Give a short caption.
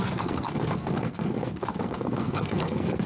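A harnessed horse's hooves clip-clopping in a steady rhythm on a paved road as it pulls a cart, with the continuous low rumble of the cart rolling along underneath.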